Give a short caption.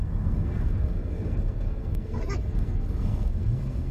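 Car engine and road noise heard from inside the moving car.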